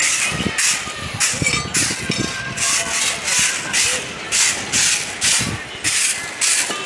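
A trowel scrapes and stirs cement slurry in a bucket. About halfway through, a stiff stick broom starts sweeping the slurry across the tiles in short scratchy strokes, about two a second.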